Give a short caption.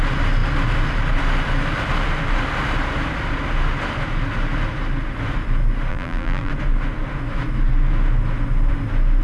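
Mercedes-AMG A45 being driven, heard mostly as wind noise and low road rumble, with the engine barely audible under the wind.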